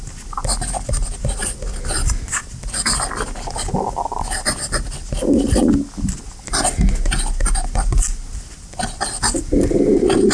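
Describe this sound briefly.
Kaweco Sport Classic fountain pen with a broad nib writing on paper, close to the microphone: faint, irregular scratching of the nib as words are written.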